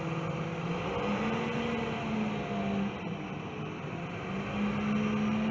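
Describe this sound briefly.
Street traffic: motor vehicles driving on the road, with engine hum that rises and falls in pitch.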